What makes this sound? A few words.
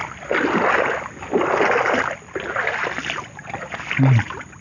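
wading footsteps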